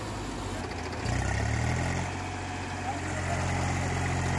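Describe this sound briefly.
Diesel tractor engines revving and labouring under load, the nearest a Mahindra 265 DI straining to tow a tractor stuck in mud.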